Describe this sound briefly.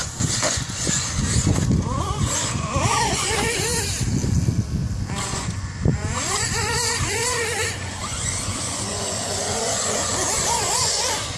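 Radio-controlled off-road car's motor revving up and down in quick rising and falling sweeps with the throttle as it drives over the dirt track.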